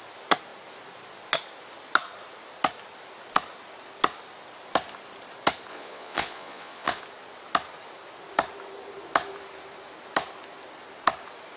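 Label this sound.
hatchet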